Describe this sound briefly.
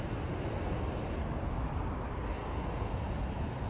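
Steady jet engine rumble of a United Boeing 757-300 taxiing at low power, slowly fading as it moves away.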